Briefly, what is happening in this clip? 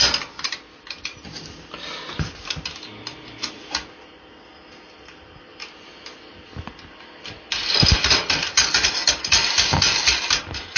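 Metal antenna mast-clamp pieces and bolts clicking and clattering as they are handled and fitted together by hand.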